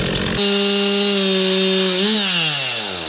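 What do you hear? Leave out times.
Stihl chainsaw bucking a dead maple log into rounds. The engine runs at high revs, its pitch rising, wavering and dipping as the chain works through the wood, with a few abrupt jumps in the sound.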